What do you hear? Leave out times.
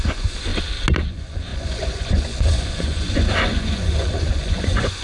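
Wind buffeting the microphone and water rushing and splashing against the bow of a sailing catamaran's hull as it cuts through choppy sea.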